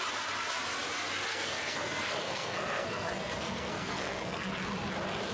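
Loud, steady jet noise from a Blue Angels F/A-18 Hornet's twin General Electric engines during a low pass, growing deeper and fuller from about halfway through.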